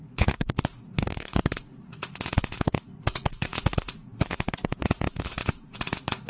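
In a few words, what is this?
welder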